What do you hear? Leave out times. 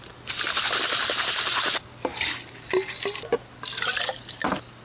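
Dishes and glassware being handled, with scattered clinks and knocks, and two short spells of liquid pouring.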